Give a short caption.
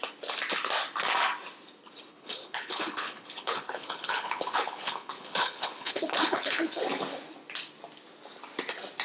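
Kitchen utensils clinking and scraping against a mixing bowl in irregular bursts, as flour is measured in and the crust mixture is stirred.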